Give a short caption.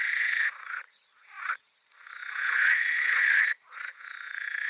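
A chorus of frogs calling densely and loudly.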